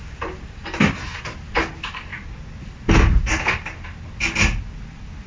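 A few dull knocks and clunks, four in all, the loudest a heavy thud about three seconds in followed by a short rattle.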